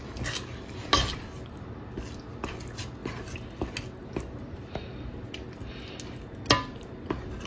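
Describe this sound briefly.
A cooking spoon stirring melting cheese sauce in a stainless steel pot, scraping and clicking irregularly against the pot's bottom and sides.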